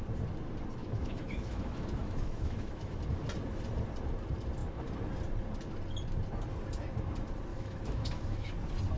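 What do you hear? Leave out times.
Train running, heard inside the passenger car: a steady low rumble.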